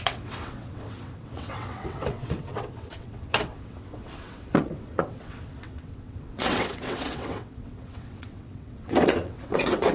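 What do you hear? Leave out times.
Handling noise at a sump pump pit: rapid clicking and rattling of plastic fittings and cords being worked by hand, thinning to a few single clicks.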